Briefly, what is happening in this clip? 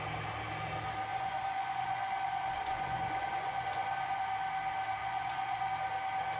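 Computer mouse button clicking, about five quick double-clicks spread out, over a faint steady high whine and low hum.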